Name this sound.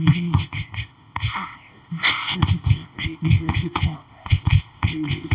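phone typing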